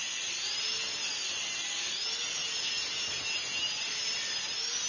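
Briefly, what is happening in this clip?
Angle grinder cutting into the steel shell of a hermetic refrigerator compressor.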